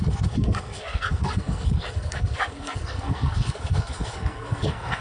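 Dogs making short, irregular sounds close by, with soft low thuds running through.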